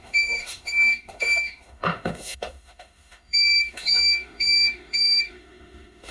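APC Back-UPS sounding its on-battery warning: two sets of four short high-pitched beeps, about two a second, because it is running as an inverter off a battery with no mains connected. A knock comes between the two sets. A low steady hum sets in during the second set as the fan load comes on.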